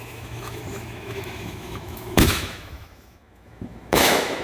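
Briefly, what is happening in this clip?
Consumer aerial firework going off.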